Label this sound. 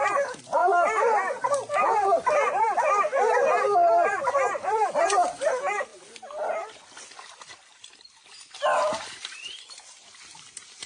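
dog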